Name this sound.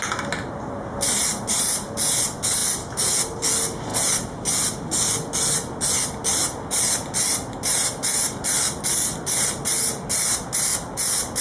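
spray can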